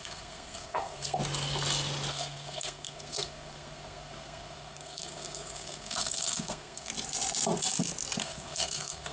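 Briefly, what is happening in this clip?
Masking tape being peeled and torn off a freshly lacquered oil cooler: short crackling pulls and scattered small clicks.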